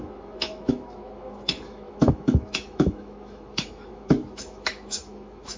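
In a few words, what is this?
cat claws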